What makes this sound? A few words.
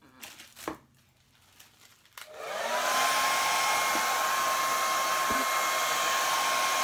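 hair dryer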